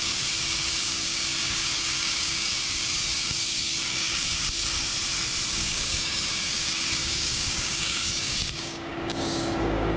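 Handheld plasma cutter torch cutting through a rusted steel bolt and flange: a loud, steady hiss that stops about eight and a half seconds in after a couple of short blasts. A steady machine hum with a low drone is left near the end.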